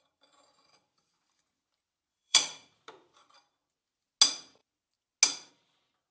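Three sharp metallic clanks with a brief ring, the second and third about a second apart, and a fainter clink just after the first: a steel pipe used as a cheater bar on an Allen key, working loose the very tight screws of a motor adapter plate.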